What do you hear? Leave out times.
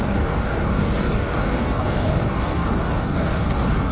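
Adventure motorcycle riding along a dirt road: the engine runs steadily under a heavy, even rush of wind and road noise, with no change in pace.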